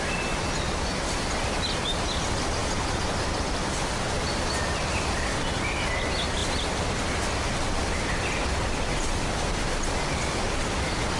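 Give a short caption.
Forest ambience: a steady rustling hiss with a low rumble underneath, and scattered short, high bird chirps throughout.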